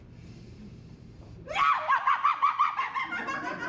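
A high voice making a rapid run of short yelping cries, about six a second, starting just under two seconds in and trailing off: a made-up noise for an improv 'Ball of Noise' acting exercise.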